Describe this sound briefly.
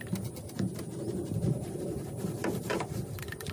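Small paint roller rolling gel coat onto a fiberglass boat hull.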